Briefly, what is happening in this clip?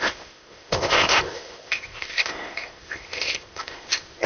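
Hand-tool handling noises.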